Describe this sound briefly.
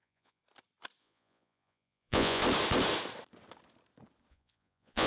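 Rifle fired in three rapid bursts of several shots each.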